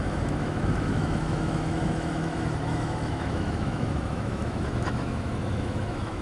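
Motorcycle engine running steadily on the move.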